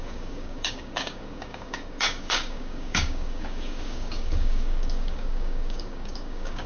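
Computer keyboard keys being struck in a few short, separate clicks rather than steady typing. The loudest pair comes at about two and a half seconds, and fainter taps follow in the second half.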